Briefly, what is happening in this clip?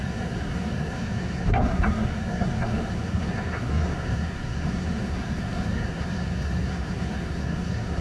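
Tow truck engine idling steadily.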